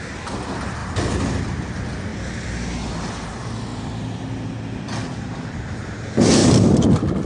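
Street traffic with a truck engine running and a pickup truck passing by around the middle. About six and a half seconds in, the sound jumps abruptly to a much louder rumble with a string of sharp clicks.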